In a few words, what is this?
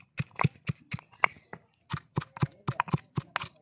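knocking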